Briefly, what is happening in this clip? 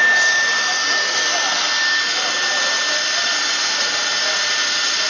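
CNC router's automatic tool changer at work.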